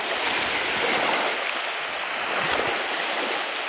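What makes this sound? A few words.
lake waves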